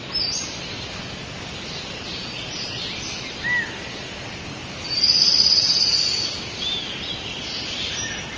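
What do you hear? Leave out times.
Small birds chirping and singing over a steady outdoor background hiss.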